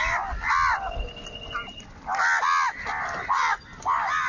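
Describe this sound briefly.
A flock of house crows cawing nonstop, with many harsh calls overlapping, while they feed together.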